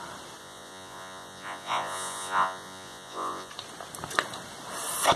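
Close-miked whispering, breathy and unvoiced, in short phrases, with a few sharp clicks in the second half.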